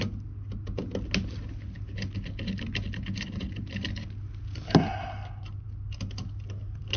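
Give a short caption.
Irregular small clicks and ticks of a screwdriver, wires and sheet metal being handled while tying power wires into an air handler's heat-kit terminals.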